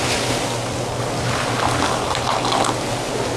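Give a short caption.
Hot water ladled from an iron tea kettle with a bamboo ladle.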